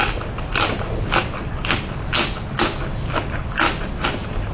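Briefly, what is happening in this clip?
Close-miked chewing of a mouthful of fried noodles with raw bean sprouts and raw leafy greens.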